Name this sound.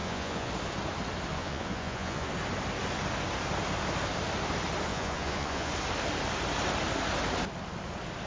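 ship and waves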